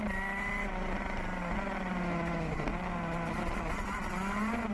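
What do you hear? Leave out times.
125 cc two-stroke engine of a KZ2 gearbox kart, heard from on board, running hard and revving up and down over and over.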